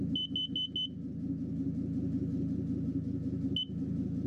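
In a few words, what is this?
smoke detector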